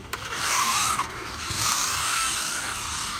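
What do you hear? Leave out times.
Radio-controlled monster truck whining as it drives over asphalt, its pitch rising and falling as it speeds up and slows down.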